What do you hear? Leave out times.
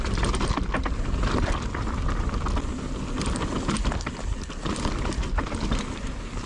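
Nukeproof Mega 290 downhill mountain bike riding fast down a dirt trail: tyres rolling over dirt and rocks, with constant rattling and clicking from the chain and frame over bumps, under a steady low rumble.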